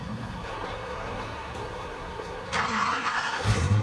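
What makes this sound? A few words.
car engine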